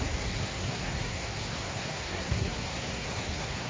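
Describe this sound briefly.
Steady rush of stream water running over a low concrete ford and rocks, with irregular low rumbles of wind on the microphone.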